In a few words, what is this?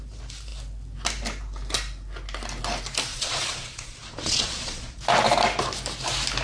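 plastic sheet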